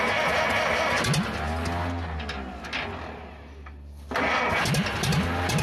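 1952 Case DC3 tractor's gasoline engine cranked by its starter on ether, firing raggedly, fading away about one and a half seconds in, then cranking and firing again with a few sharp pops near the end. The engine's ignition timing is off.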